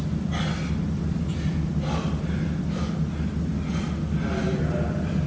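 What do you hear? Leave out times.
A man breathing hard through a set of pull-ups.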